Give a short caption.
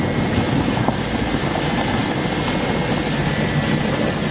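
Yurefon industrial shredder running steadily while shredding silvery film and foil scrap: a continuous dense grinding noise with a constant hum and a faint steady high whine.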